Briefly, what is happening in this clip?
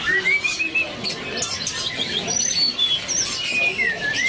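Caged songbirds singing: clear whistled phrases that slide up and down, with short high chirps and notes scattered among them.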